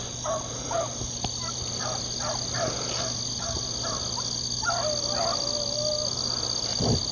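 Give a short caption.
Steady high insect chorus of crickets.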